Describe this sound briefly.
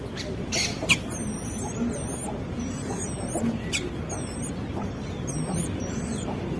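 Small birds chirping.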